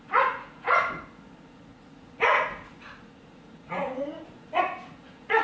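A medium-sized dog barking: six short barks at uneven spacing, the fourth, about four seconds in, longer and lower than the others.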